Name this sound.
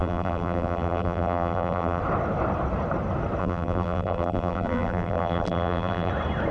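traffic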